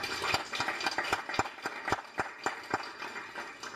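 Audience applauding: a dense patter of clapping at first that thins out into a few separate claps and dies away near the end.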